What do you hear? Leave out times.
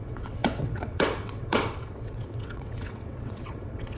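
Wolfdog crunching a hard, stick-shaped chicken-liver dog treat, the chew too hard for easy biting.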